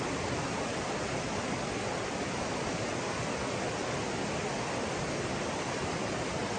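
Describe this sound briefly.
River water rushing over rocks and shallow rapids: a steady, even rush of flowing water that does not change.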